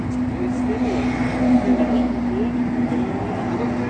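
A steady, even machine hum, with voices talking in the background.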